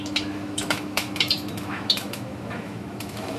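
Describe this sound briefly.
Steel kadai clanking against the gas stove and the rim of a steel mixing bowl as it is lifted off the burner and tipped to pour out hot oil.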